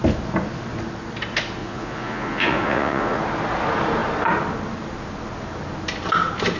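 Metal clicks and knocks from reloading press parts being handled, with a sliding scrape between about two and four seconds in.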